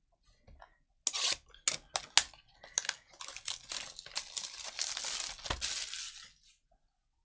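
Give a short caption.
Panini Mosaic football card packs being torn open and their wrappers crinkled, with the cards clicking and sliding as they are handled. The tearing and rustling comes in three long spells.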